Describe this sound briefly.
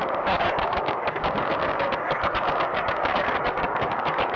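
Skateboard wheels rolling on rough asphalt: a loud, steady rumble full of small clicks and rattles.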